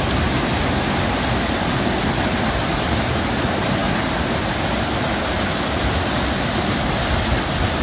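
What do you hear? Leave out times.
Clear mountain stream rushing over rocks in small rapids, a steady sound of moving water.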